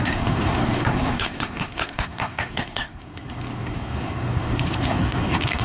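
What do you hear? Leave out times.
A paper soft pack of cigarettes being opened. The cellophane wrapper crinkles as its tear strip comes off.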